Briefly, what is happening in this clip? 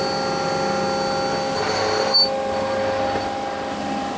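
Horizontal CNC machining centre's spindle running a cutter through a metal part, a steady machine hum with a few thin, steady whining tones.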